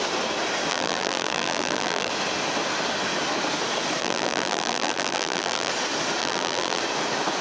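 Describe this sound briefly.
Union Pacific manifest freight train rolling past, a loud steady rush of steel wheels on rail that holds even throughout.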